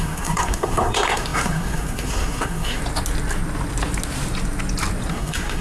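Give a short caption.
Raw lobster tail shell being pried and pulled apart by hand to free the meat: scattered clicks and cracks of shell.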